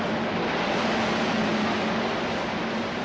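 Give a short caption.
A C62 steam locomotive and its passenger train rushing past at speed.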